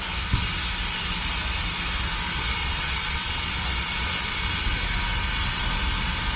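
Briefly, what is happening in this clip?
Steam locomotive standing at the platform, idling with a steady low rumble and a steady high-pitched whine.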